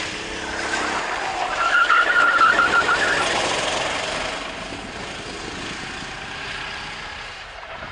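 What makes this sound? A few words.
kart engine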